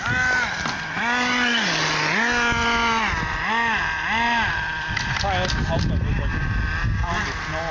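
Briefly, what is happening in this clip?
Small nitro (two-stroke glow) engine of an HPI RC truck, blipped repeatedly: each burst of throttle rises and falls in pitch, dropping back to a steady idle in between.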